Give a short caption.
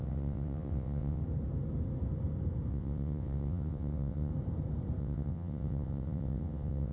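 Cabin noise of an Airbus A320 in flight, heard from a window seat over the wing: a loud, steady rumble of the jet engines and rushing air, with a steady mid-pitched hum running through it.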